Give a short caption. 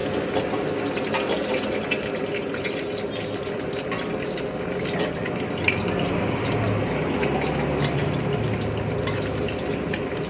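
An egg frying in hot oil in a steel wok, with a steady sizzle throughout and occasional light scrapes and taps of the metal wok spatula against the pan.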